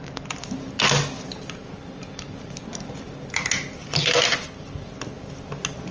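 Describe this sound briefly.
Handling noise of twisted-pair wires being pulled out of a length of Cat 5 network cable jacket: irregular small clicks and rustling, with about half a dozen louder short scraping bursts as the wires slide out.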